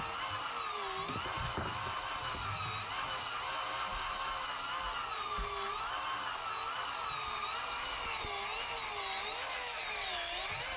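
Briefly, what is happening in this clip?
Electric deep-drop fishing reel winding in line under heavy load, its motor whine dipping and rising in pitch again and again as the fish on the line fights and the rod shakes.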